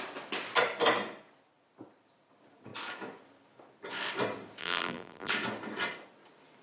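Hand tools working on a motorcycle's front end: a run of short, noisy mechanical strokes in clusters of two to four, about half a second apart.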